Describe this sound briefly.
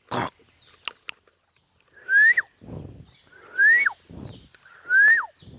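Mynah-like calls.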